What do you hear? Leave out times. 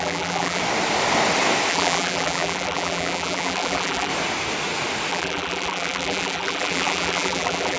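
Sea surf: small waves breaking and washing onto the shore.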